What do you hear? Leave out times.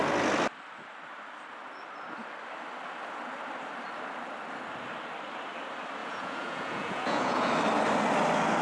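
Road traffic noise passing by, an even rushing hum with a vehicle's engine showing as a low drone.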